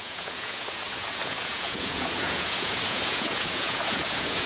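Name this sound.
rain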